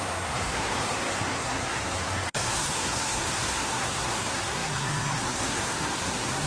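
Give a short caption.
Traffic on a wet freeway: a steady hiss of tyres on rain-soaked pavement and rain.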